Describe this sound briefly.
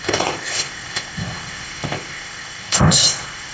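Metal utensils clinking and knocking in a frying pan.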